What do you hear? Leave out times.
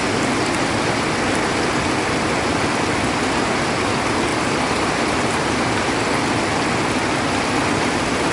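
Heavy rain falling together with muddy rainwater runoff rushing down a hillside channel: a steady, unbroken rush of water.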